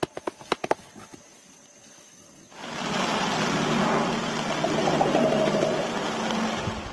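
A gorilla beating its chest: a quick run of sharp, hollow pops for about a second and a half. After a pause, a loud, steady rushing noise starts about two and a half seconds in and carries on almost to the end.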